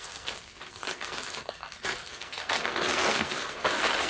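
Plastic packaging bags crinkling as they are handled and pulled open, louder and busier in the second half.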